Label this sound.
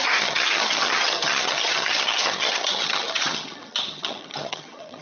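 applause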